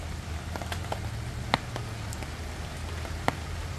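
Steady rain pattering on a canopy tent roof, with a low hum underneath and two sharper single ticks, about one and a half seconds apart, near the middle of the stretch.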